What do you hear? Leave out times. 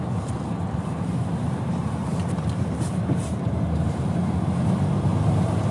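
Car interior noise while driving.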